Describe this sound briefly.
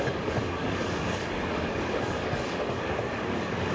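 Loaded container flat wagons of a freight train rolling past at speed, a steady heavy rumble with wheels clattering over the rail joints and a thin steady wheel squeal running through it.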